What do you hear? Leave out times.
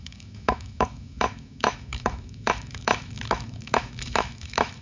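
Small steel-headed hammer chipping at a pale fossil-bearing rock.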